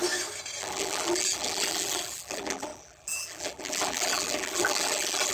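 A spatula scraping and stirring wet sugar granules around a stainless steel kadhai, with rapid scraping and clinking against the pan. It pauses briefly about three seconds in and then carries on.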